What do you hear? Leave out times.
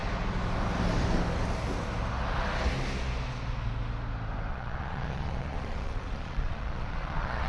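Busy multi-lane road traffic: a steady rumble of engines and tyres.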